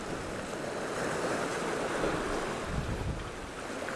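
Small waves washing against the jetty's rocks, a steady rushing that swells in the middle, with wind buffeting the microphone about three seconds in.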